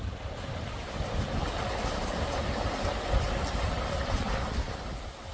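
Outdoor wind rumble on the microphone, with a rushing noise that swells about one and a half seconds in and dies away near the end.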